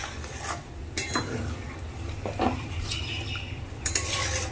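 Metal spatula stirring and scraping milky masala gravy with paneer cubes in a metal kadai, with a few light clinks against the pan.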